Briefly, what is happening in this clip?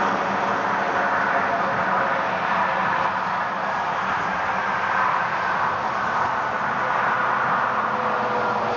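Federal Signal Model 2 outdoor warning siren sounding its steady test wail.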